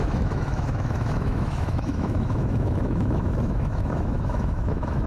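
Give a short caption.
Wind buffeting the microphone of a camera riding on a moving motorcycle, a loud, steady rumble with the bike's running noise mixed in underneath.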